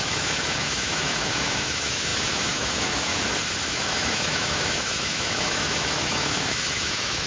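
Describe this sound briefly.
Bosch GWS 7-115 ET angle grinder running with its disc cutting into a steel bolt that spins in a bench drill press chuck, a steady hiss throughout.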